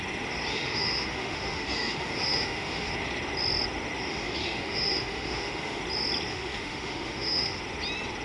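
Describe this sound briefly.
Bush ambience of insects and birds.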